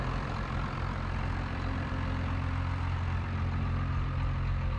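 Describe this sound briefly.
First-gen Cummins 5.9-litre inline-six diesel in a 1991 Dodge Ram 350 idling steadily, now fuelled by a 12 mm VE injection pump.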